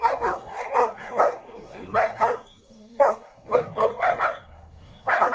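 Dogs barking in short, irregular bursts, with brief pauses about three seconds in and again near five seconds.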